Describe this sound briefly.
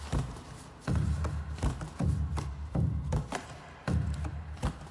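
Footsteps crunching through deep snow.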